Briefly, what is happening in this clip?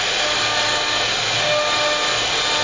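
CNC router spindle carving wood: a steady high hiss of the cutter working through the panel.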